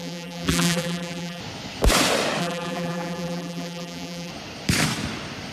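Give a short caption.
Aerial fireworks bursting in the sky.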